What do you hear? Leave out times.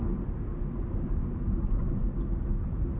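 Steady low rumble of a vehicle driving at road speed: engine and tyre noise that holds even, without a break.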